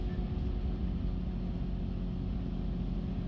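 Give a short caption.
Car driving at a steady cruise, heard from inside the cabin: a steady engine drone with tyre and road noise.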